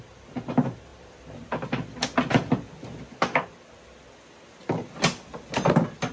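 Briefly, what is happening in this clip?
Metal hold-down rods and a hand tool clunking and rattling in an emptied golf cart battery tray: a string of irregular knocks.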